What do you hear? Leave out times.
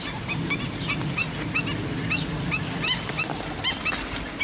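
Chorus of wild animal calls: many short, rapid high-pitched calls repeating throughout, over a steady lower chorus of calls.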